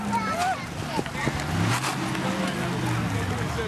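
Voices of onlookers talking, with a pickup truck's engine running low underneath as the truck drives slowly past at close range.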